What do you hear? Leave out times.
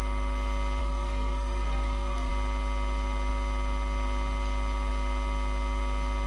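Steady electrical mains hum: a low drone with a row of steady, higher buzzing tones above it that does not change.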